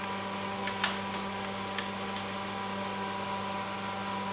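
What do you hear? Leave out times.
Steady machine hum made of several fixed tones, like a motor, fan or pump running without pause. A few faint, short clicks stand out here and there.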